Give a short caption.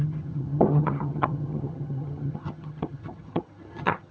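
Kitchen knife cutting peeled arrowroot (taro) on a wooden chopping board: a string of irregular sharp taps as the blade goes through the root and strikes the board.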